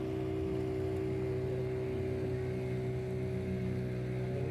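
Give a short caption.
Motor boat's engine running steadily under way, heard from aboard, with a hiss of water and wind over it.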